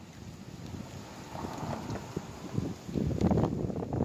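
Wind buffeting a phone's microphone, an uneven low rumble that grows stronger about three seconds in.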